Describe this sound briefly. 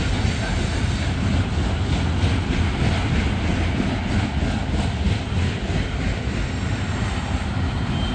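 Freight cars of a loaded trash train, flatcars carrying waste containers, rolling steadily past: a loud, continuous rumble of steel wheels on the rails.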